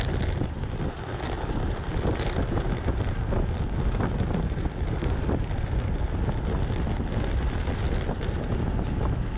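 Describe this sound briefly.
Steady wind rushing and buffeting over the microphone of a camera on a road bike ridden at race speed, about 28 mph.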